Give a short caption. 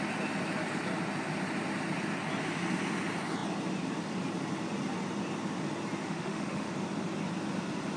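Steady vehicle rumble with a constant hiss over it.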